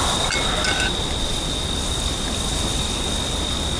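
Crickets trilling in one steady, unbroken high tone over a faint low rumble of night air. A few faint short chirps or clicks come in the first second or so.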